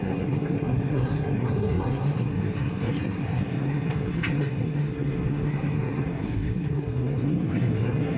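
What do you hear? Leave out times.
Mercedes-Benz Citaro II city bus heard from inside the cabin while it drives: engine running under road and cabin noise, its note changing pitch several times as the bus's speed changes.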